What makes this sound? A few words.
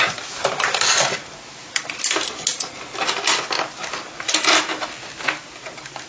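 tool handling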